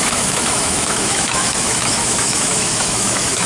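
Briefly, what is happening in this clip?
A miniature steam locomotive on 7¼-inch gauge track moving slowly with its train: a steady hiss of steam with light, irregular clicks through it.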